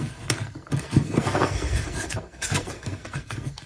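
Handling noise of a plastic action figure's magnetically attached armor pieces being pulled off by hand: irregular light clicks and short scrapes.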